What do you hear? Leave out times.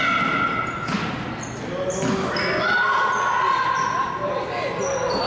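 Basketball being dribbled on a hardwood gym floor, with repeated bounces and many short, high squeaks of sneakers sliding on the floor, echoing in a large gymnasium.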